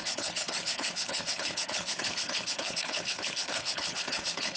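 Clarkson model vertical steam engine running on compressed air at just over 200 rpm, near its slowest speed, its exhaust puffing in quick even beats, about seven a second.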